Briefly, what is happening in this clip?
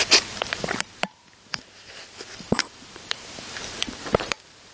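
A mother cat and her kitten play-fighting.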